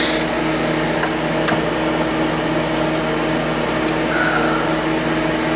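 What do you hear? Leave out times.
Steady mechanical hum of a running machine.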